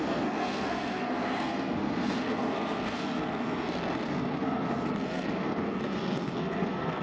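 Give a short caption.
AV-8B Harrier's Rolls-Royce Pegasus turbofan at takeoff power: a loud, steady jet roar through the takeoff roll and climb-out.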